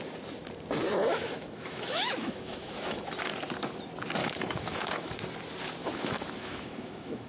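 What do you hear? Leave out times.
Zipper on a tent carry bag being pulled open in several short strokes, with fabric handling and paper rustling as the bag is opened.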